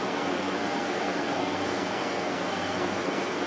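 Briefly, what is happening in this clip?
Steady ambient noise of an airport terminal departure hall: an even hum and hiss of air handling and distant activity, with no distinct events.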